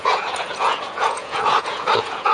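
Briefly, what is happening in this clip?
A pack of dogs barking.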